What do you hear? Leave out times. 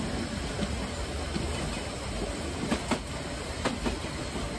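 Steam-hauled narrow-gauge passenger train heard from aboard one of its coaches: the steady rumble and clatter of the wheels running on the track, with scattered sharp clicks.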